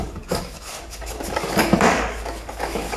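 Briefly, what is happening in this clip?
Irregular hand rubbing and scrubbing on a hard plastic power-tool case while it is being cleaned, with a few louder scrapes and light knocks.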